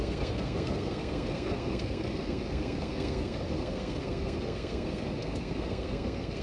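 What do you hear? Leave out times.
Steady rain shower falling, an even hiss with scattered sharp taps of drops.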